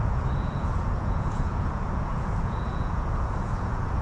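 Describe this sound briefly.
Outdoor backyard ambience.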